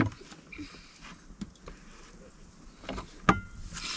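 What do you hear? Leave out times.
A plastic basin and metal kitchenware handled.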